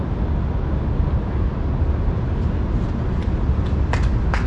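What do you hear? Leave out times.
Steady low city rumble of a street, with a few sharp footstep clicks on the pavement late on.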